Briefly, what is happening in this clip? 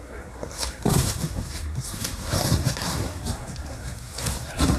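Cardboard boxes being handled and laid into a wooden raised-bed frame.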